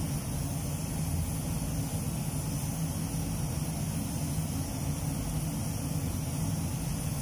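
Steady hum and hiss of a paint booth's air flow and a compressed-air spray gun spraying clear coat on a car.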